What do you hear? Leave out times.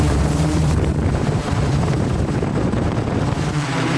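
FPV quadcopter's motors and propellers buzzing steadily, heard from the camera on board, the pitch drifting up and down with the throttle.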